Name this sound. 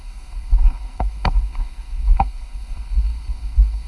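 knocks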